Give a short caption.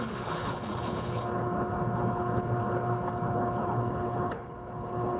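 Table saw running with its blade tilted to 7.5 degrees, making repeated, deeper bevel cuts along the edge of a laminated wooden caster mounting board: a steady blade-and-motor whine.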